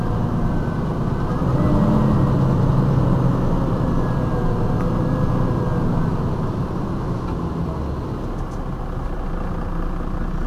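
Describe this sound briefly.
Mercedes-Benz Citaro city bus engine idling steadily while the bus stands at a stop, its low hum fading and swelling a little.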